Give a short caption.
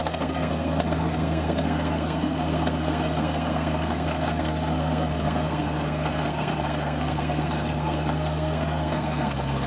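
Toro Dingo compact utility loader's engine running steadily, driving a Harley power rake attachment whose rotor churns through loose gravel.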